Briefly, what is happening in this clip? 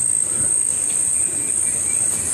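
Crickets keeping up a faint, steady high-pitched trill.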